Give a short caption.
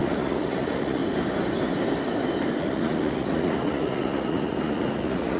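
New York City subway R160 train pulling into an underground station along the platform: a loud, steady rumble of wheels on rail that eases off as the train slows almost to a stop.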